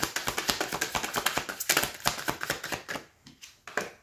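A deck of tarot cards being shuffled by hand: a rapid patter of card edges clicking against each other, which dies away about three seconds in.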